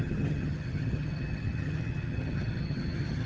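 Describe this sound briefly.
Freight train of steel-coil flatcars and covered hoppers rolling past: a steady rumble of wheels on the rails, with a faint high steady tone above it.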